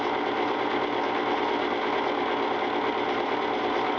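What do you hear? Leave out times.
Film projector running: a steady, rapid mechanical clatter with a hum, unchanging throughout.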